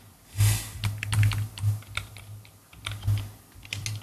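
Typing on a computer keyboard: irregular key clicks, with a few heavier keystrokes about half a second and one and a half seconds in.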